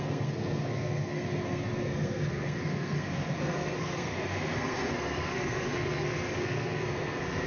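John Deere 9230 four-wheel-drive tractor engine running steadily under load while pulling an air drill, heard from inside the cab: an even, deep drone with a few faint steady whines above it.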